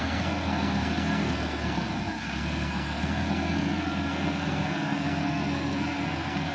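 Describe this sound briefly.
Sonalika DI-50 RX tractor's diesel engine running steadily as the tractor works through a flooded paddy field, its engine note rising and falling a little.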